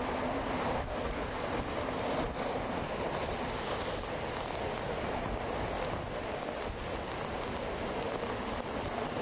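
Wind and heavy rain of a tropical storm, a loud, steady rushing noise with faint irregular knocks every second or two.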